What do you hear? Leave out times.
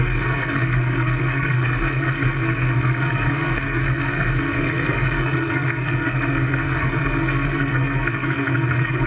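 Top alcohol dragster engine running steadily at low revs, heard from on board, with no revving.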